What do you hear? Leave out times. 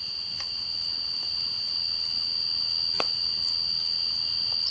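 Steady, high-pitched chorus of night insects in two unbroken pitches, with a few sharp crackles and pops from a wood campfire.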